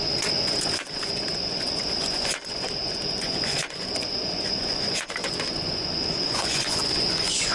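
Kitchen knife chopping through a sweet potato onto a wooden cutting board, a sharp chop about every second and a half, with insects chirring steadily and high behind it. A plastic pack rustles near the end.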